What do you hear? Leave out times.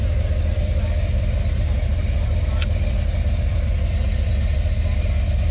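A car engine idling steadily: a low, even rumble.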